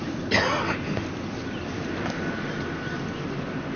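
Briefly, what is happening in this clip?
Steady low rumble of a fishing boat on a fast river.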